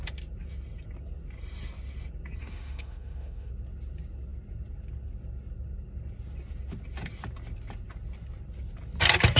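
Steady low rumble of a car cabin, with small wet clicks and smacks of a man licking glaze off his fingers and chewing a cinnamon roll. A brief louder rustle comes near the end.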